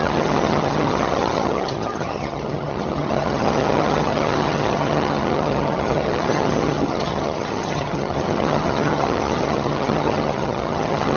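Small waves washing steadily onto a sandy shore at the water's edge, with wind buffeting the microphone.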